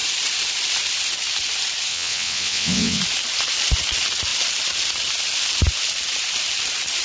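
Venison steaks frying on a hot flat-top griddle, a steady high sizzle.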